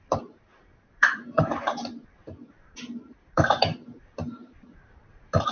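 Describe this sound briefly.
Scattered kitchen clatter: measuring cups and bowls knocking and clinking as sugar is measured out, in short separate bursts heard through video-call microphones.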